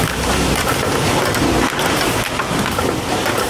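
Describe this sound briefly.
Oysters in the shell clattering and knocking against each other and a plastic crate, many sharp irregular clacks, over the low steady hum of the conveyor machinery.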